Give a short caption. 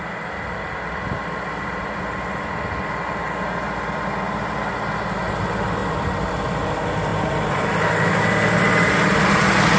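Farm tractor with a front loader driving toward the microphone along a road, its diesel engine getting steadily louder.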